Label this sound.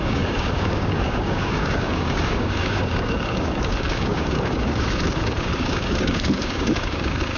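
dirt bike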